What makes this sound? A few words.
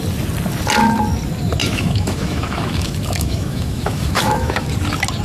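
water splashing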